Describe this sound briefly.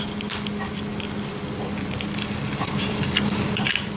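Light plastic clicks and rattles of a selfie stick's hard plastic camera-mount attachment being fitted and worked by hand.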